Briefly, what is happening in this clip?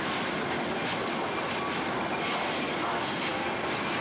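Sawmill lumber-yard machinery running: a steady mechanical din with frequent metallic clanks and knocks.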